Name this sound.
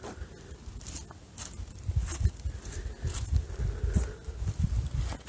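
footsteps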